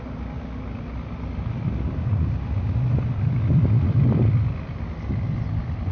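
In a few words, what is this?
boat engine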